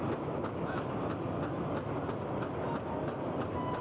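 A powwow drum group beating a large shared drum in unison, a steady beat of about three strokes a second.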